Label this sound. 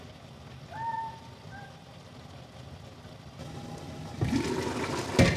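simmering stew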